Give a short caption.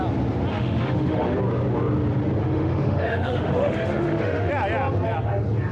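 Several IMCA Modified race cars' V8 engines running together in a steady drone, with people talking in the background.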